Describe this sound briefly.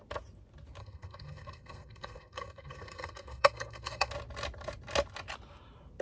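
Small precision screwdriver turning screws out of the plastic base of an HDD docking station.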